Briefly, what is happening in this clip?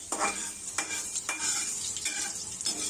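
Mustard oil sizzling in a metal kadhai with carom seeds, bay leaves and green chilli, while a spatula stirs and scrapes across the pan in repeated short strokes.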